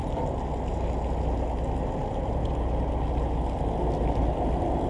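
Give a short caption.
Steady low rumble of the fishing boat's engine running at idle, with wind and water noise.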